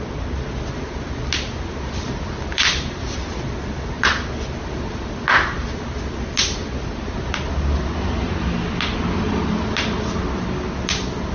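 Knuckles cracking as interlaced fingers are bent and pressed: about nine sharp pops, irregularly spaced, roughly a second apart.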